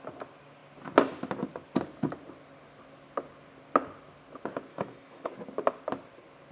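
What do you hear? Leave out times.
Plastic push-pin retainers being pried out of a bumper's lower edge with a trim panel tool: a series of irregular sharp clicks and snaps.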